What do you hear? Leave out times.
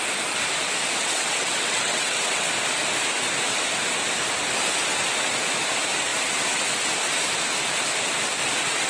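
Heavy wind-driven rain pouring down in a downpour: a loud, steady hiss of rain with no break.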